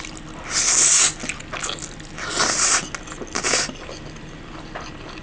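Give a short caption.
Close-miked eating of spicy instant fire noodles.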